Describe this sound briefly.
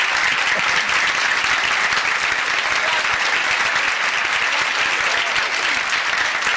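Studio audience applauding loudly and steadily, a dense unbroken clapping that runs on without a pause.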